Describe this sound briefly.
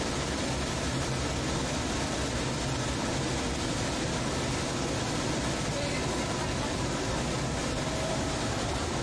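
Steady running noise of a Sound Transit Central Link light rail train moving along elevated track, heard from inside the car: an even rumble and rush of wheels, motors and air.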